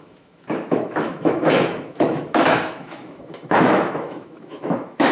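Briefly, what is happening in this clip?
Irregular knocks, clicks and scrapes of an Audi S3 8L's plastic front bumper and grille being handled and pressed into place by hand.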